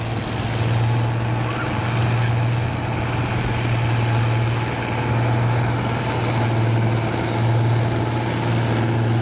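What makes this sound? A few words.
tractor engine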